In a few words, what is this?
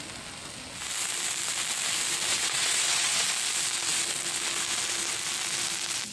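frying meat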